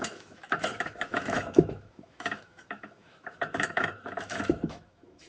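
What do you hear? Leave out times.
Cat food dishes clattering and clinking as they are picked up and handled, in quick irregular knocks.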